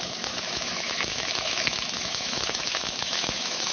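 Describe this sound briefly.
Sliced onion sizzling in hot oil in a nonstick wok, stirred with a spatula.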